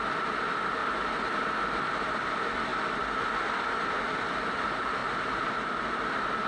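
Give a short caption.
Motorcycle cruising at a steady highway speed: the engine's drone under a rush of wind over the camera, with a steady high whine.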